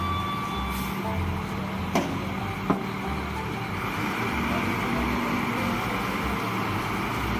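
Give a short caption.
Lonking wheel loader's diesel engine running steadily as the machine drives down a trailer's loading ramps.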